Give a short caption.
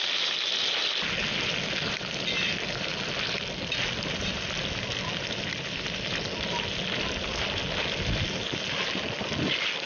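Bacon sizzling and spitting on a hot cast-iron pot-lid griddle.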